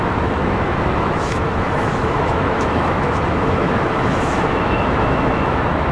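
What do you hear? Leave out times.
Steady roar of jet aircraft engines, even in loudness throughout.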